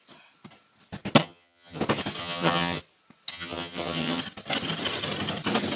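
Hand blade cutting into drywall, scratchy scraping strokes. A few light clicks come first, then a sharp tap about a second in, then long stretches of scraping.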